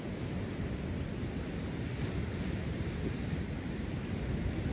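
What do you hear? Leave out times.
Steady wind rumble on the microphone over the wash of surf breaking on rocks.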